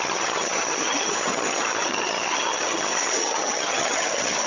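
Steady rushing of a flowing river, with a constant high-pitched drone above it.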